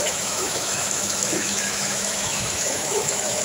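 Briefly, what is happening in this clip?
Steady faint hiss with a low hum underneath: the room tone of a large building lobby, with a few faint ticks.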